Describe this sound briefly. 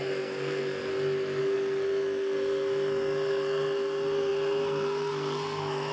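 Modified pulling tractors' engines at full throttle.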